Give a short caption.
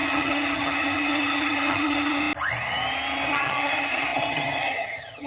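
Kenwood electric hand mixer running at a steady whine, its beaters whipping cream in a glass bowl as condensed milk is slowly added.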